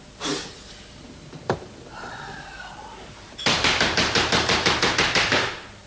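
A single sharp knock, then a loud, rapid run of knocks at about seven a second that lasts about two seconds, with one more knock near the end.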